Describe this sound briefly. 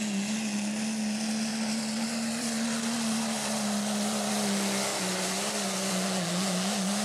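Modified diesel pickup engine running flat out under heavy load while dragging a weight-transfer pulling sled.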